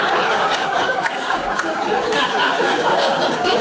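A small audience laughing together, with mixed voices, in response to a humorous couplet.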